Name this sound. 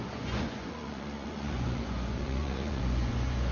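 excavator engine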